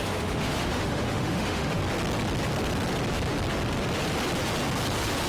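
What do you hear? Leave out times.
Steady rushing wind noise on the microphone of a camera riding on a moving motorbike, with the road and vehicle noise of the ride underneath.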